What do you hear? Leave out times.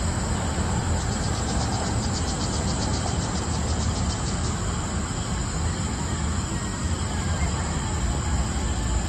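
Dusk insect chorus.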